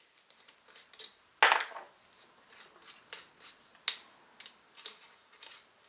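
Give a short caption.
Makita cordless drill running in bursts while boring out a broken wooden dowel.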